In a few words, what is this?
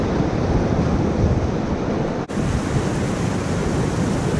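river rapids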